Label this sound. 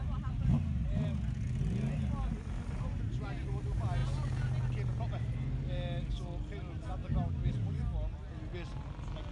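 motorcycle engine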